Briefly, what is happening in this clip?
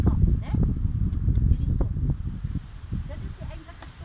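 Irregular chopping strikes of a blade into a fibrous palm stump and its roots, with the crunch and rustle of cut fibres. A voice is heard in places between the strokes.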